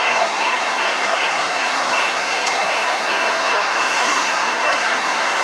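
Steady rolling noise of a CSX freight train's cars on the rails, with a faint high tone that pulses on and off regularly.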